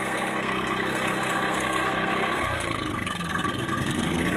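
Small 1200-watt portable gasoline generator engine running steadily, then stumbling about two and a half seconds in as the choke is taken off, its speed sagging and then climbing back up. The cold engine will not yet run without choke.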